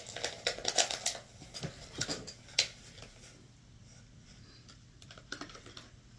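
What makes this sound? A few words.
packaging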